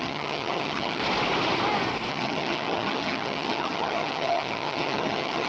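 Fountain water jets spraying steadily and splashing down onto a child standing among them: an even rushing splash of water.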